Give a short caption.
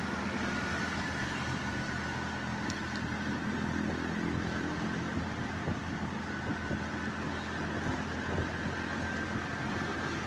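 Steady road noise heard from a moving vehicle in night traffic: a low engine hum under tyre and wind rush, with other cars and motorcycles running close alongside.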